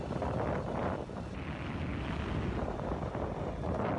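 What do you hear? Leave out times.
Wind rushing over a phone microphone on a moving motorbike, with a low rumble of engine and road noise beneath.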